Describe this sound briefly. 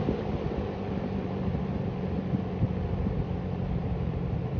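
1960s Sears-Kenmore three-speed box fan running.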